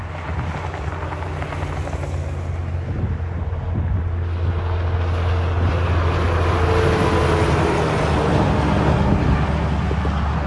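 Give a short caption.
Diesel semi-trucks passing on a highway: a deep engine drone under tyre and road rush.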